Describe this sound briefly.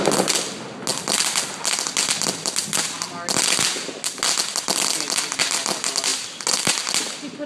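Soda Bottle fountain firework spraying sparks.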